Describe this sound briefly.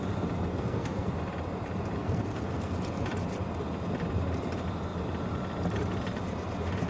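Steady low rumble of engine and road noise heard inside the cabin of a moving GAZelle minibus.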